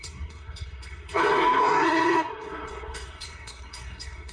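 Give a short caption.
MBTA commuter rail HSP46 diesel locomotive sounding its horn in the grade-crossing pattern of two long blasts, a short one and a final long one, as it approaches. Under the horn the locomotive's engine rumble grows louder as the train nears.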